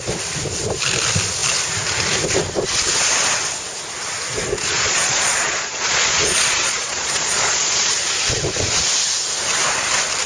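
Wind rushing over the microphone of a camera carried by a skier moving downhill, a loud rushing noise that swells and eases.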